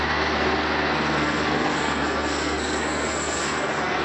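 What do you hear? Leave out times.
Bangladesh Railway intercity passenger coaches rolling past along a station platform: a steady rumble of wheels on rail over a low, even hum.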